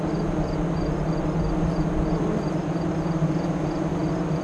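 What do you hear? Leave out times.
Honey bees buzzing in a steady hum at the hive entrance, close to the microphone.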